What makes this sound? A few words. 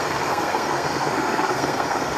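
clicks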